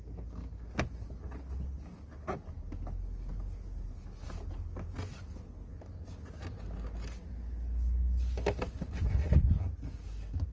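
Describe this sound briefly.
Plastic clicks, knocks and scraping as a car's cabin air filter and its plastic housing cover are handled behind the glove box, over a low rustling rumble. The clicks come a few at a time.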